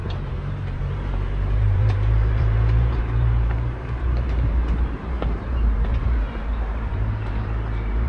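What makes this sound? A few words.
vehicle engine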